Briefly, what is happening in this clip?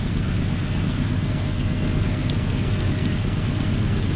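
GE diesel-electric locomotives of a loaded coal train, led by an AC4400CW, working hard up a grade while still out of sight. They make a deep, steady engine rumble that grows gradually louder as the train approaches.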